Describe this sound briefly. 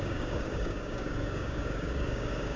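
Steady running of a moving vehicle's engine, with a dense low rumble of road and wind noise.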